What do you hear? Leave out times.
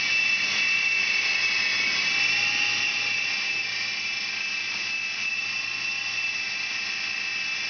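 Art-Tech RedWolf radio-controlled helicopter in flight: a steady high-pitched whine from its motor and spinning rotors.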